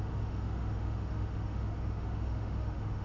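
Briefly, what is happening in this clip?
Fokker 100's rear-mounted Rolls-Royce Tay turbofans running at taxi power, heard inside the cabin as a steady low hum.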